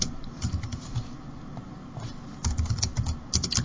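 Computer keyboard typing: quick runs of keystrokes, thinning out for about a second and a half in the middle before picking up again.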